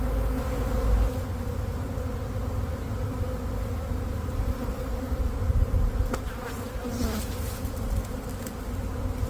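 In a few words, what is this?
honeybee swarm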